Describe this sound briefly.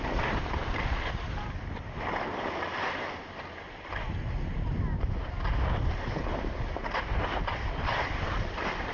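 Skis scraping and hissing over packed snow in a series of turns, with wind buffeting a body-worn action camera's microphone in low gusts, strongest in two spells in the first and middle parts.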